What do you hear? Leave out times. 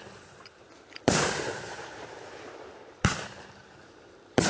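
Daggers Edge consumer firework cake firing shot after shot.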